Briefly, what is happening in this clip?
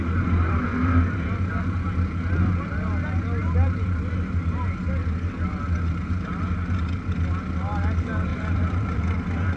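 A steady, unchanging low engine drone, with indistinct voices of people talking in the background.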